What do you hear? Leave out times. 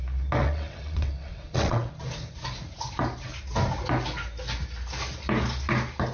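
Irregular clinks and knocks of dishes, pots and utensils being handled during food preparation, over a steady low hum.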